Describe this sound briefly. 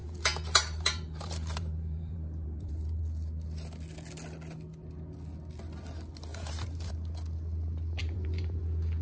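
Aluminium foil around baked potatoes crinkling as they are handled with metal tongs and set into a roasting tray.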